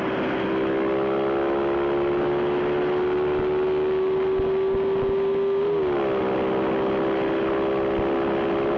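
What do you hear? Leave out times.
Honda Innova 125's single-cylinder four-stroke engine running at high revs, with the speedometer well up.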